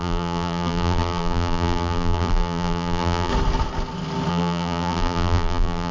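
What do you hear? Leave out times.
Vertical milling machine running.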